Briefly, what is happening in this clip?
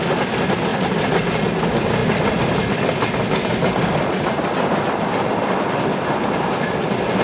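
Long freight train of open wagons on a broad-gauge line rolling past, a steady rumble with a clatter of wheels over the rail joints.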